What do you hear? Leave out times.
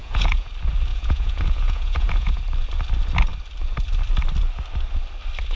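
Mountain bike ridden fast down a rocky dirt trail, heard from a camera on the rider: wind buffeting the microphone as a steady low rumble, tyres crunching over dirt and stones, and sharp knocks as the bike hits rocks and bumps.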